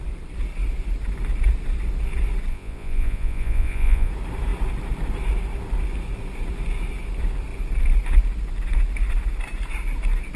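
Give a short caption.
Deep wind-and-motion rumble on a GoPro riding a mountain bike down a dirt singletrack, with tyre noise on the dirt and a few short rattles from the bike.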